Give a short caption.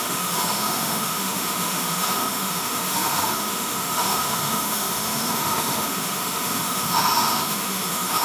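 Electric band saw running steadily, its blade cutting wooden sickle-handle blanks, with a constant hum and small swells as the wood is fed.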